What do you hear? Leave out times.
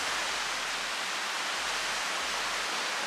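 Steady wash of ocean surf with slow, gentle swells, and wind buffeting the microphone in low, uneven rumbles.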